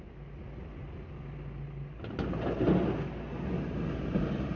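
Hard plastic tool case set down and slid across a wooden tabletop: a rough scraping starts about two seconds in, with a couple of knocks, and is loudest just after. A low hum sits in the background.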